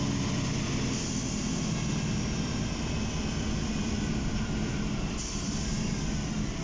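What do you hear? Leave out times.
Cabin sound of a 2003 MAN NL263 city bus under way: its MAN D2866 inline-six diesel runs steadily under the rumble of road noise.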